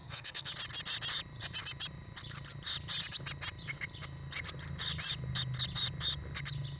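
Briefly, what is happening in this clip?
Blue tit nestlings, nearly fledged, calling in the nest box with short, high-pitched cheeps repeated over and over.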